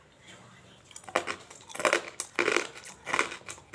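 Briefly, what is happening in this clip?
Close-miked chewing of hard tabasheer (bamboo silica) crystals: a dense run of sharp, brittle crunches.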